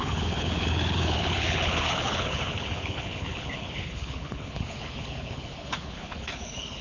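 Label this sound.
van engine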